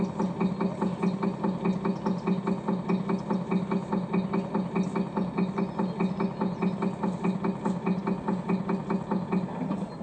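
RC model fishing cutter's sound module playing a ship's diesel engine idling with a steady chugging beat, about six beats a second. It stops near the end.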